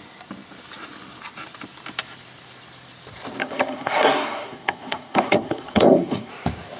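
Plastic dome-light lens cover being handled and pressed into its housing in a car's headliner: a brief rustle, then several sharp plastic clicks as it snaps in, the loudest about five and a half seconds in.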